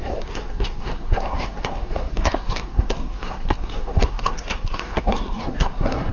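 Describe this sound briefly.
Close-miked biting and chewing of crusty, sesame-topped baked pastry, with many sharp crackly crunches throughout.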